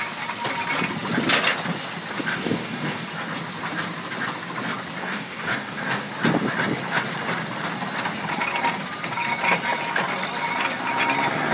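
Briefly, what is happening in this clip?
Steam traction engine running as it is driven, with occasional clanks.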